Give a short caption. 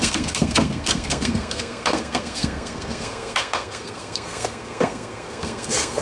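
Utility knife scraping and trimming the cut edge of a drywall sheet, with irregular clicks, scrapes and knocks as the sheet is handled and fitted, over a steady low hum.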